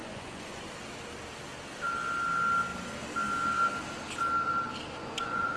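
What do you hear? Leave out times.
Wheel loader backing up.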